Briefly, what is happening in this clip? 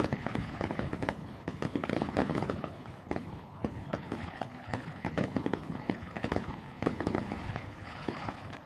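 Fireworks display.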